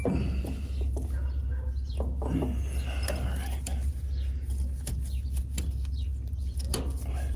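Metal clinks, taps and scrapes of a Ford 2N tractor's front-mount distributor being fitted back onto the engine by hand, with a few sharp clicks near the start and again about six and a half seconds in.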